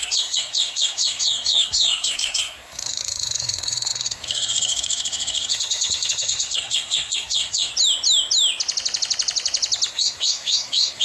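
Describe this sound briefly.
Songbird singing continuously in long, fast trills of repeated high, down-slurred notes.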